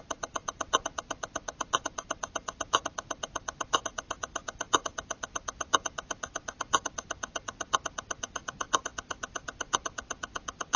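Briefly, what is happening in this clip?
Grand Seiko T0 Constant-force Tourbillon hand-wound movement ticking steadily, its escapement beating at 28,800 vibrations per hour.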